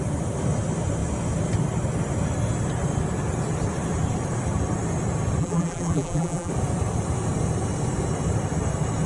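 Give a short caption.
Steady cockpit noise of a Cessna Citation Mustang light jet in flight on approach: rushing airflow and the hum of its two rear-mounted Pratt & Whitney PW615F turbofans, even and unchanging throughout.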